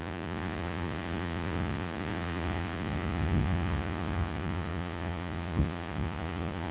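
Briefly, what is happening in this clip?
Steady rush of Atlantic surf breaking on the rocky shore below, with wind buffeting the microphone and a few brief bumps.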